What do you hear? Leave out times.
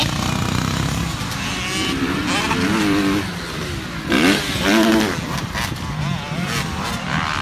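Several motocross dirt bikes being ridden around a dirt track, their engines revving up and easing off over and over as the riders accelerate out of turns and over jumps.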